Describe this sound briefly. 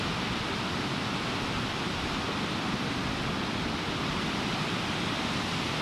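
Steady, even rush of water pouring through the gates of a river dam.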